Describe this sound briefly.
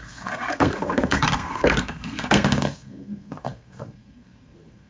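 A marble rolling down a homemade zig-zag of cardboard ramps taped inside a box.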